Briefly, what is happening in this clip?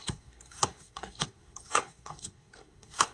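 Tarot cards being dealt one by one onto a spread on a glass-topped table.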